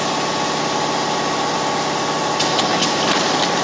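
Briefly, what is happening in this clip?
Shisha tobacco cartoning machine running as it packs small tobacco packs into a larger carton: a steady mechanical whir.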